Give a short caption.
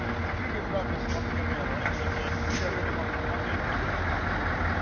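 Scania truck tractor unit's diesel engine running as it moves slowly past, a steady low rumble.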